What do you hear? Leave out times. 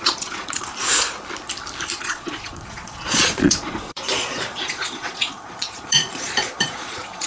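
Chopsticks clicking and scraping against ceramic bowls during a meal: scattered light clinks with short, soft eating noises between them.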